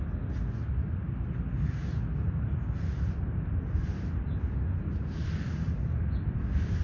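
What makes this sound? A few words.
turf rake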